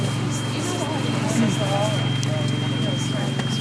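Steady low engine-like hum with a fine regular pulse, the loudest sound, with faint distant voices talking over it and a thin steady high tone.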